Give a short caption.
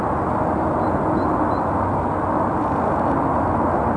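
Airbus A320-214 airliner climbing out after takeoff, its CFM56 turbofan engines at climb power: a steady, even rush of jet noise.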